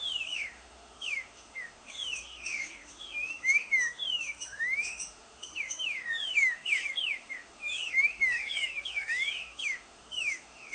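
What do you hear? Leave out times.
Picharro singing.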